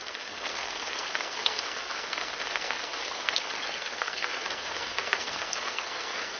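Steady rain falling: an even hiss with scattered drop ticks, fading in at the start and fading out near the end.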